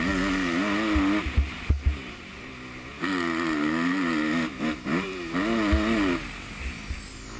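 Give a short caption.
Kawasaki KX250F single-cylinder four-stroke motocross engine, heard from the rider's helmet camera, revving up and down again and again as the throttle opens and closes, with a few sharp thumps.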